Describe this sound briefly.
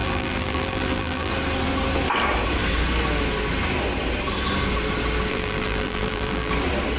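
LPG forklift engine running.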